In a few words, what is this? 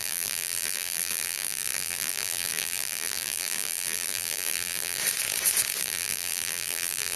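MIG welder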